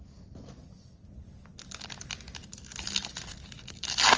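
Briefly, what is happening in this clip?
Topps Series 2 baseball card packaging being torn open and crinkled by hand.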